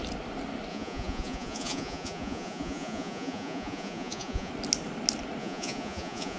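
A person chewing soft mango custard and cake close to the microphone, with a few sharp light clicks of a steel spoon against a glass bowl, over a steady low background hum.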